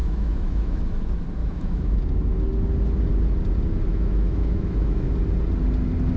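Car driving at steady speed, heard from inside the cabin: a constant low rumble of road and engine noise. A faint steady hum joins about two seconds in.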